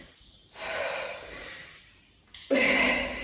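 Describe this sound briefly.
A person breathing hard during exercise.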